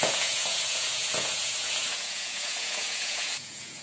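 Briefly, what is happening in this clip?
A fish head sizzling as it fries in hot oil in a kadhai, with a few spatula scrapes as it is turned.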